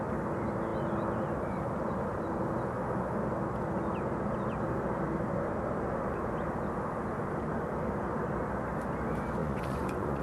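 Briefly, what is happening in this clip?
Outdoor ambience.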